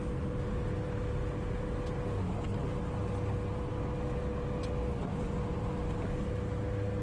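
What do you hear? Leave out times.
Sherp amphibious ATV's engine running steadily under load, heard from inside the cab, with a constant high whine over its low rumble as it pushes through floating river ice.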